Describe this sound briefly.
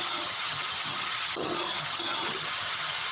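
Sliced onions, garlic and bird's-eye chillies sizzling in hot oil in an aluminium wok, with a metal spatula scraping and clicking against the pan as they are stirred.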